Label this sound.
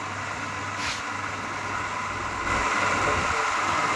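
engine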